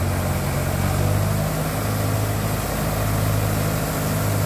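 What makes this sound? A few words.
tractor thresher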